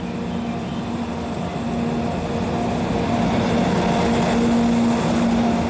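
EF64 1031 DC electric locomotive, running alone without a train, moving slowly past on departure: a steady machine hum with wheel-on-rail rumble that swells to its loudest about four and a half seconds in, then eases.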